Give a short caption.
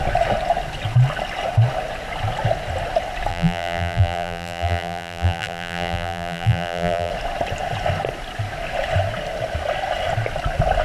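Muffled water sound picked up by a camera held underwater at the surface.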